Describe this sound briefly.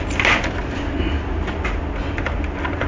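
Scattered small clicks and knocks of a Manfrotto Pixi Mini tabletop tripod being handled and opened.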